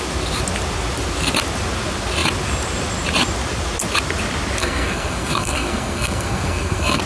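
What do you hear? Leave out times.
Carving knife paring small shavings from a green wooden stick.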